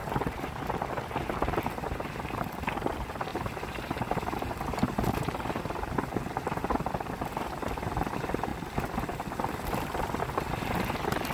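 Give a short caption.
Bicycle tyres rolling over a wet dirt forest track, a steady gritty crackle with rumble from the handlebar-mounted camera.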